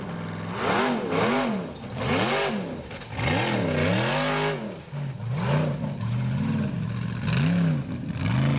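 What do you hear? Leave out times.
Formula Offroad hillclimb buggy engines revving hard in quick surges, the pitch rising and falling again and again as the cars climb a steep slope.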